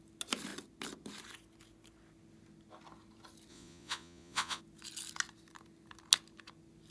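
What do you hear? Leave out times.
Small plastic containers handled, opened and emptied by hand, and beads and glitter shaken out into glass dishes.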